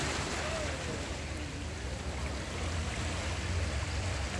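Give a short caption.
Seawater washing over a shallow rocky shore: a steady rush of surf that swells and eases slightly, with a low rumble underneath.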